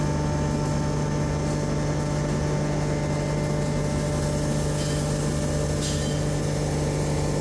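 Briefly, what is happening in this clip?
Stainless steel pulverizer (spice hammer mill) running with a steady motor hum and whine while whole seeds are fed into its hopper to be ground.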